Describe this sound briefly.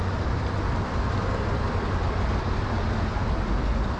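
Busy city street traffic: cars and taxis passing close by as a steady low rumble.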